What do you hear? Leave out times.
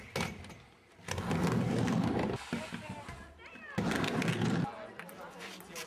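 Tennis balls struck with rackets in a rally, a scatter of sharp hits.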